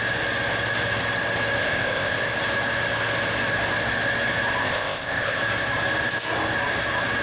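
Cab interior of an EMD GT36HCW diesel-electric locomotive running at speed: a steady mix of engine and rail noise with a constant high whine, and a few brief clicks from the track.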